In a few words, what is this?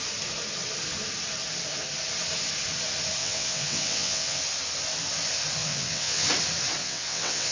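room tone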